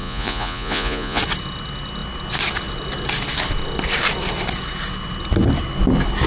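Magic: The Gathering trading cards being flipped and slid one past another in hand, a scattered run of soft clicks and snaps from the card edges. Three louder low knocks come close together about five and a half seconds in.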